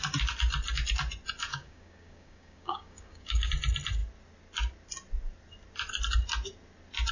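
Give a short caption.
Computer keyboard typing: several bursts of quick keystrokes with short pauses between them.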